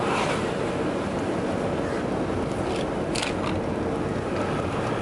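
Car driving on a town road heard from inside the cabin: steady engine and road noise, with a sharp knock about three seconds in and a brief pitched sound near the end.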